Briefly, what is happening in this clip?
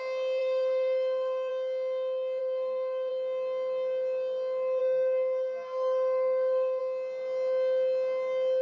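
American Signal T-128 Tornado rotating electromechanical warning siren sounding its steady Alert signal on a scheduled test.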